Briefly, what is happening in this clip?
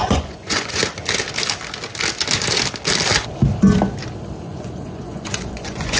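Plastic instant-ramen packet crinkling and the dry noodle block being broken in half, with crackling that comes and goes.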